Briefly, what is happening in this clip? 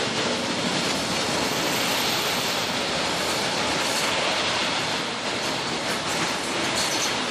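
A long train of loaded open freight wagons carrying cement clinker rolls past close by.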